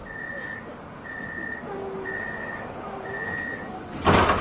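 Tram door-closing warning: four high beeps about once a second, then a short loud burst of noise about four seconds in as the doors shut.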